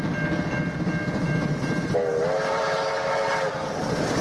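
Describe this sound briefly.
A diesel-hauled container freight train passing, its tone falling in pitch.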